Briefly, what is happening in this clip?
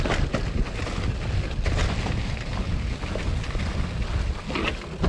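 Mountain bike riding down a dry-leaf-covered dirt trail: tyres rolling through fallen leaves and over dirt and roots, wind buffeting the camera microphone, and frequent knocks and rattles from the bike.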